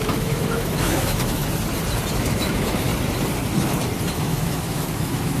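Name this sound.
road traffic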